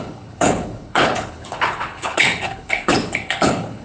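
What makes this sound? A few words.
metal channel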